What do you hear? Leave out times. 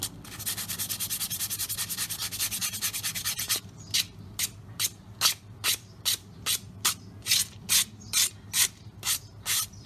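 Sandpaper rubbed back and forth over the lining of a motorcycle drum-brake shoe still fitted on the bike, scuffing off the burnt black outer layer of a shoe that slips and squeals.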